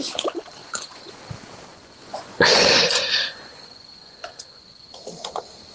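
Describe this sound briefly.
Wet handling noises of a freshly caught crucian carp held in the hand: scattered small clicks and squishes.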